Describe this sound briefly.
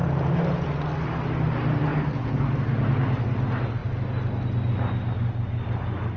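Rolls-Royce Merlin V12 piston engines and propellers of two Supermarine Spitfire Mk.Ia fighters and a Hawker Hurricane Mk.I flying past in formation.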